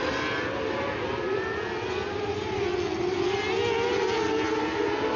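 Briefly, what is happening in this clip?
Several small open-wheel dirt-track race cars lapping the oval together, their engines overlapping, each one rising and falling in pitch.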